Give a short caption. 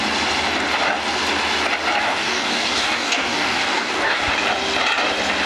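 Kobelco and Hitachi hydraulic excavators' diesel engines running under digging load, a loud steady mechanical din with clattering from the working machines.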